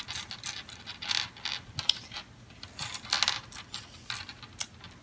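A child chewing a jelly bean: soft, irregular wet clicks and smacks of the mouth, scattered through the few seconds.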